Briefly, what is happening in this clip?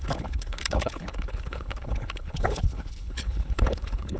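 Irregular light clicks, taps and rustling as a wiring harness and its plastic connector are pushed and worked through a tight opening behind a truck's dashboard.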